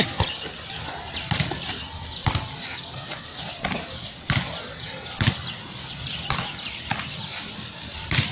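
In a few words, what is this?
football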